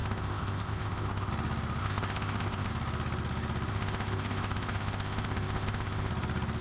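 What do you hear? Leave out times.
Small farm tractor's engine running steadily under load while pulling a ridging plough through soil, heard from the driver's seat close to its upright exhaust.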